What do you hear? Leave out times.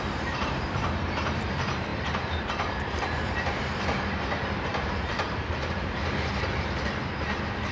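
Canadian Pacific grain train rolling slowly past, its covered hopper cars' wheels clicking over rail joints in an irregular clickety-clack. A steady low drone from the departing diesel locomotives runs underneath.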